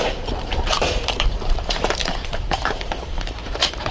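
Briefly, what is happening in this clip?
Footsteps scuffing over concrete and grit, with the rustle of worn tactical gear. Scattered sharp clicks come through.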